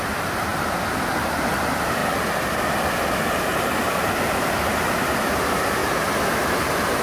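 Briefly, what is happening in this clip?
Water pouring steadily over a small waterfall into a pool.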